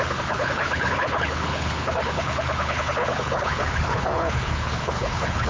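Domestic waterfowl making soft, quick chattering calls in short runs, one call about four seconds in sliding down in pitch, over a steady low hum.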